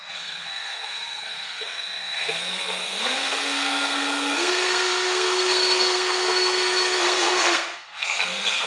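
DeWalt 20-volt cordless grease gun running with the trigger held, pumping grease into a backhoe grease fitting. Its tone steps up twice; about seven and a half seconds in it stops briefly, then runs again with an even pulsing beat of about three strokes a second.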